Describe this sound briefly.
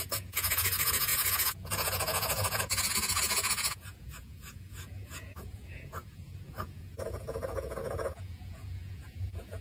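Graphite pencil scratching on drawing paper.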